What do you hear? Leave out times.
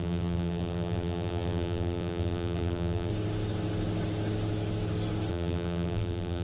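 A gyrocopter's engine and propeller droning steadily in flight, heard from inside the cockpit, over a constant rush of air.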